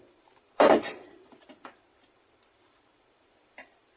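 A single sharp knock about a second in, then a few faint small clicks, from paper pieces and tools being handled on a craft cutting mat.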